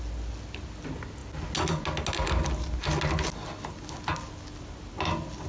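Irregular small metal clicks and taps from a bicycle rear hub's axle and cone being fitted by hand into the hub shell, a quick run of them about one and a half seconds in and a couple more later.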